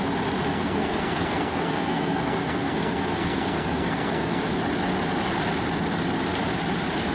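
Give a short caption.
A tractor engine running steadily and loudly, without pauses or changes in speed.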